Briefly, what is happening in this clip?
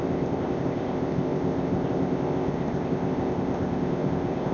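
Steady, even low rumbling noise with no pitch, rhythm or change, used as the masking background of a subliminal track.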